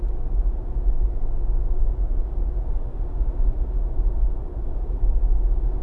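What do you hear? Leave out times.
Steady low rumble of road and engine noise inside the cab of a Ford Bronco driving along at about 35 mph.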